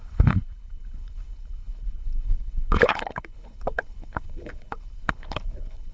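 Water splashing and sloshing around a camera dipped below the surface. A thump about half a second in and a loud splash about three seconds in are followed by a run of sharp knocks and clicks, over a low steady rumble.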